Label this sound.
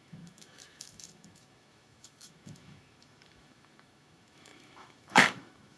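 knock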